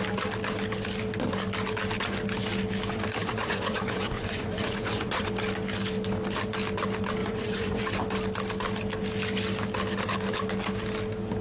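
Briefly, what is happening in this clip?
Wire balloon whisk beating a thick cream in a large bowl: rapid, uneven clicks and scrapes of the wires against the bowl's sides. A steady low hum sounds underneath.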